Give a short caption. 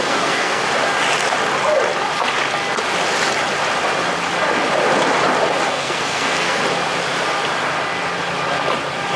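Waves and ferry wash splashing, with the low running of a passing car ferry and wind on the microphone.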